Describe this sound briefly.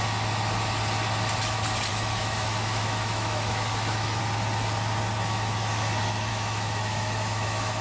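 A fire engine's motor running steadily, a low, even drone.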